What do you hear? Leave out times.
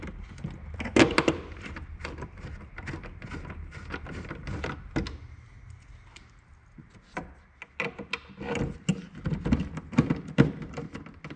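Irregular clicks, scrapes and small knocks of hand work as a screwdriver drives screws to fasten a custom cover around an LED tail light on a bus body.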